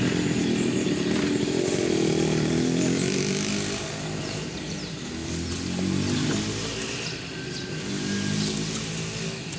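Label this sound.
engine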